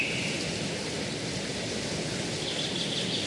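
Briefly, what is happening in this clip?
Steady rushing of a shallow rocky stream.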